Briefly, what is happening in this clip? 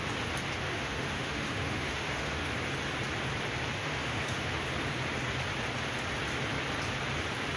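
Steady rain falling on wet pavement, an even hiss that holds unchanged, with scattered individual drops striking close by.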